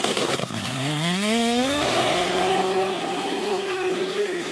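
Turbocharged six-cylinder engine of a sand drag 4x4 launching off the line: a rough, crackly start, then the engine note climbs steadily for about two seconds and holds a steady high pitch at full throttle as the truck runs down the sand strip.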